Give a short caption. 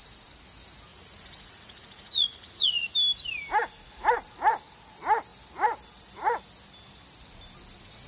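Grassland insect ambience: a steady, high insect trill.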